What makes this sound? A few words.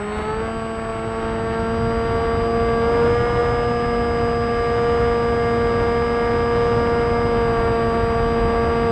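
RC plane motor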